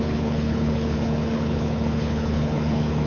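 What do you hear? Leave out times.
Truck-mounted 52 m concrete pump running steadily while its boom unfolds: a constant engine and hydraulic hum with several steady tones.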